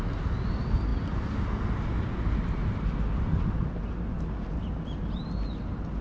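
Outdoor street ambience: a steady low rumble with a few short, high bird chirps scattered through, the clearest around half a second in and around four and a half to five and a half seconds in.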